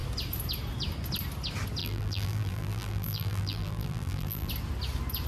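A bird calling over and over, a fast series of short falling chirps at about three a second with a brief pause midway, over a low steady rumble.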